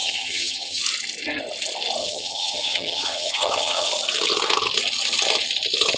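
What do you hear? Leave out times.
Water gushing from the inlet of a Panasonic NA-FS85A7 top-load washing machine into the drum onto the clothes.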